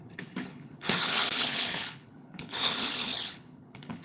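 Screwdriver backing screws out of a TV power-supply board: a few small clicks, then three mechanical bursts of about a second each, one per screw turned out.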